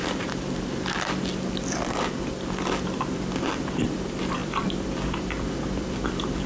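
A man biting into and chewing a peanut butter and jelly sandwich: faint, irregular small clicks and crunches of chewing over a low steady hum.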